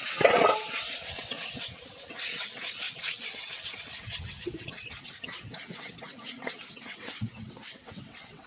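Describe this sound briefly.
Food sizzling in hot oil in a steel kadai while a metal spatula stirs it, scraping and clinking against the pan.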